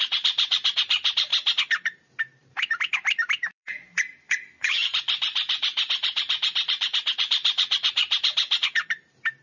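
Yellow-vented bulbul (trucukan) singing: a long, fast run of identical repeated notes lasting several seconds, then a few short warbled phrases. The sequence happens twice.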